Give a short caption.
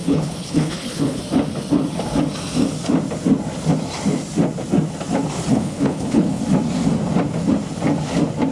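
Industrial saddle-tank steam locomotive pulling away with a coach, its exhaust chuffing in a regular beat that grows louder as it draws near and passes.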